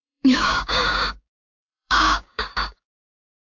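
A person's short wordless vocal sounds in three brief bursts: the first about a second long, then two shorter ones close together, with dead silence between them.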